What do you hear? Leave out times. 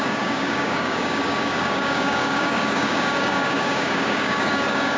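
Large hydraulic excavator's diesel engine running steadily under load, with a whine from its hydraulics that shifts in pitch as it digs and swings.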